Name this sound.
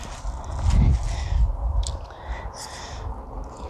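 background noise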